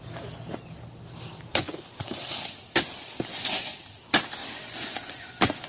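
A dodos, the chisel-bladed harvesting tool, is jabbed into the bases of oil palm fronds to cut them. It gives four sharp knocks, about one every second and a quarter.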